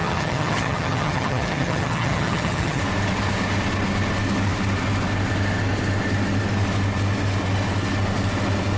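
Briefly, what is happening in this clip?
Union Pacific SD70ACE diesel locomotive, a mid-train distributed power unit, running steadily under power as it rolls along at speed, heard while pacing alongside it. A deep, even hum with a steady higher tone above it.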